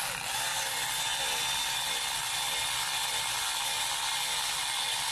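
Cordless electric ratchet running steadily for about five and a half seconds, driving in a timing belt tensioner bolt, then stopping abruptly. The bolt is going in nice and easy.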